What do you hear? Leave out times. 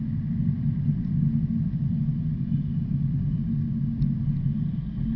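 Steady low rumble of a heavy truck's engine and road noise, holding even with no rise or fall.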